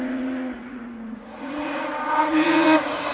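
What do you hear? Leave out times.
Two hillclimb race cars in turn, each accelerating hard uphill: the engine pitch climbs and drops at each quick upshift. The first car passes close by and fades away up the road.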